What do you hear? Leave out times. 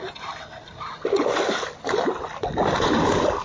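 A hooked snook thrashing at the surface.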